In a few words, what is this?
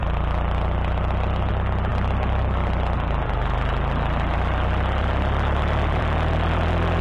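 tractor engine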